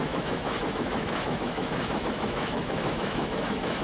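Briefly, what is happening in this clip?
A steam locomotive hauling its train up a gradient, heard from the moving train: a steady, loud mix of working steam and wheels clattering on the rails, with no break or change.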